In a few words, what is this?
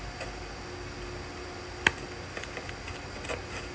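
electronics assembly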